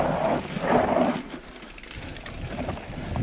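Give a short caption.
Mountain bike riding down a loose, dusty trail: tyres crunching and sliding over loose dirt and stones, with the bike rattling and knocking over bumps.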